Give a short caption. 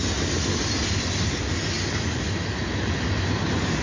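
Freight train cars rolling past close by: a steady loud rumble and clatter of steel wheels on the rails.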